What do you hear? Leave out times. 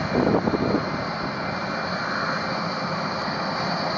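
B-1B Lancer bombers' four General Electric F101 afterburning turbofans running steadily at taxi power, a broad jet rumble with a high turbine whine on top.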